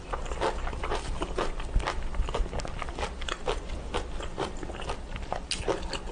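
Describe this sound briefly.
Close-miked chewing and biting of food, with many small wet mouth clicks.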